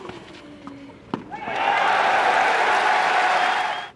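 Two sharp tennis ball strikes end a rally on a clay court, then a stadium crowd cheers and applauds loudly from about one and a half seconds in, cutting off suddenly at the end.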